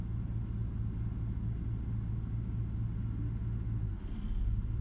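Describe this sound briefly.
LiAZ 5292.67 city bus's YaMZ-53624 engine, running on compressed natural gas, idles as a steady low hum while the bus stands still.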